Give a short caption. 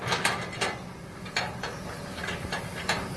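Diesel hydraulic crawler excavators digging a wet ditch: engines running, with repeated clanks and knocks as the buckets bite and dump soil.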